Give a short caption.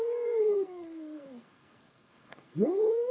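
Two cats caterwauling at each other in a hostile standoff: two long, drawn-out yowls.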